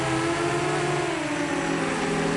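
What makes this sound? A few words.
RC plane motor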